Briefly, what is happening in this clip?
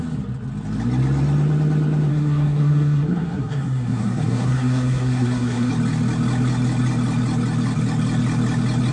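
Volvo Penta stern-drive boat engine running out of the water on a garden-hose feed, its exhaust blowing out through the propeller hub.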